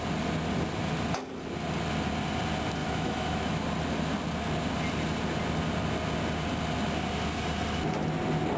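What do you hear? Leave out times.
Sany SR150C hydraulic rotary piling drill rig running steadily at work, its engine and hydraulics making a continuous mechanical noise.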